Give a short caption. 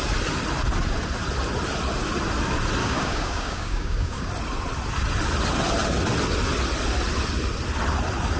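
Small waves breaking and washing up a sandy shore.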